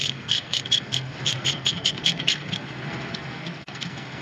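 Ratchet wrench on a socket extension clicking in quick, slightly uneven strokes, about four or five a second, while undoing the rear axle's retainer nuts through the axle flange. The clicking stops a little past halfway. A low steady hum runs underneath.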